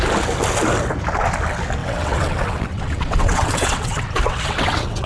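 A hooked bass thrashing and splashing at the water's surface beside a boat, with irregular splashes and one low thump a little past three seconds in.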